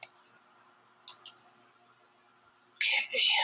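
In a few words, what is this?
clicks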